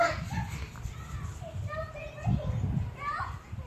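A young child's voice, faint and distant, in short high-pitched calls and bits of speech, over a low rumble.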